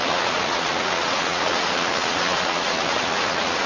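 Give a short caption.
Steady, unbroken rush of water in heavy rain, an even noise with no let-up.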